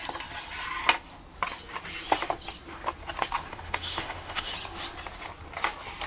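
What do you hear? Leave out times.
Cardboard packaging being handled and folded open: irregular taps, knocks and scrapes of card.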